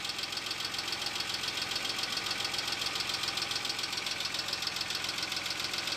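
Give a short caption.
Car engine idling, heard close to the exhaust at the catalytic converter and its clamped inlet pipe. It makes a fast, even ticking pulse.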